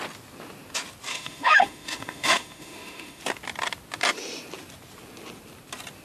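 Avalanche search-and-rescue dog giving short barks as it digs into the snow at a buried person, its alert that it has found the target; the loudest bark comes about two seconds in.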